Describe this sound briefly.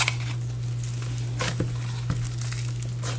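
Cloud slime made with instant snow being kneaded and stretched by hand: a continuous run of soft crackles and tearing snaps, over a steady low hum.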